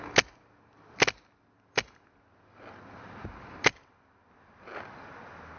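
Paintball marker firing: four sharp shots, irregularly spaced over about four seconds.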